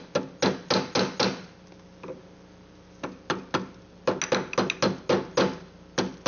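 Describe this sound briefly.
Band clamp on a CV axle boot being tightened and secured with a banding clamp tool: sharp metallic clicks.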